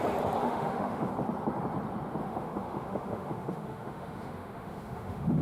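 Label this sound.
train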